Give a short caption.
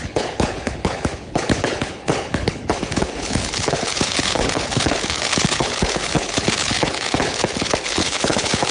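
Fireworks going off in a dense barrage: rapid bangs and pops in quick succession.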